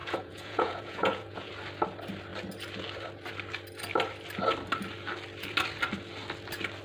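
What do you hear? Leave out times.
Thick ground urad dal batter being stirred and mixed in a bowl: a soft stirring with irregular knocks and clinks against the bowl, over a steady low hum.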